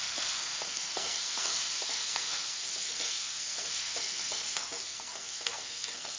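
Chopped salt-cured lemons sizzling in hot oil tempered with mustard seeds and chilli powder in an aluminium kadai, while a spoon stirs them; a steady hiss with scattered small clicks.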